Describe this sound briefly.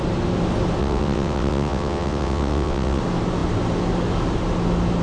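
Cessna 172's four-cylinder Lycoming engine and propeller droning steadily in cruise, heard inside the cabin.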